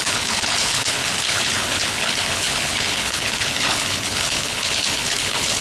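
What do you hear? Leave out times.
Oil sizzling around rava kuzhi paniyaram frying in the wells of a paniyaram pan: a steady hiss with many small crackles.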